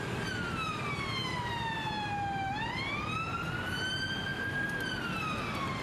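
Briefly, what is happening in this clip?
Police sirens wailing.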